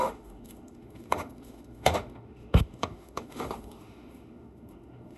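Metal tongs clacking and scraping against a pan while tossing fettuccine in a thick Alfredo sauce: a short scrape near the start, then a few sharp clacks, the loudest about two and a half seconds in, ending about three and a half seconds in.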